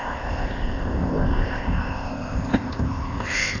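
Steady low outdoor rumble, with one short rising squeak about two-thirds of the way in and a brief rustle near the end.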